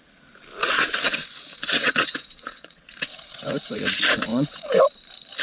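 Spinning fishing reel rattling and clicking as a hooked lake trout is fought through the ice, starting about half a second in, with faint voices near the end.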